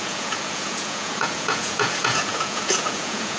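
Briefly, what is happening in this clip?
Kitchen knife tapping and clicking against a wooden cutting board while trimming crusts off a slice of bread.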